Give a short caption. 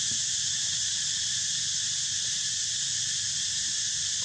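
Dense forest insect chorus.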